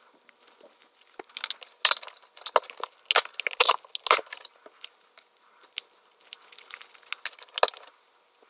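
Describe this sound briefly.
Sharp plastic clicks and crinkling foil as foil-wrapped plastic watercolour full pans are unwrapped and set into the slots of a wooden paint box, coming in irregular clusters with quiet gaps between.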